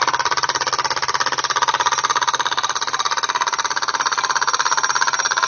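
Bowman E135 live steam model engine running at speed, its exhaust chuffing in a rapid, even beat.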